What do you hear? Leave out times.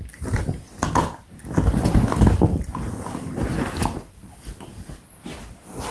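Beagle puppy gnawing a pork bone.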